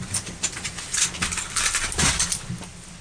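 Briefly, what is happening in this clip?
Close-up handling noise as a person moves about and handles things by the microphone: rustling, bumps and knocks.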